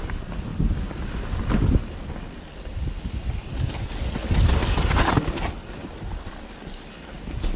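Mountain bike riding down a wet dirt trail: tyre noise and the bike rattling over roots and bumps, with wind buffeting the microphone. A louder stretch of noise comes about five seconds in.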